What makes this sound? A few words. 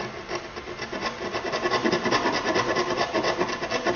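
handsaw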